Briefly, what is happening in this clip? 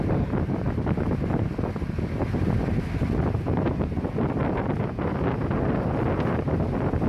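Wind buffeting the microphone on a motorized outrigger boat under way at sea, over the steady running of the boat's engine and water rushing past the hull. The noise is loud and even throughout.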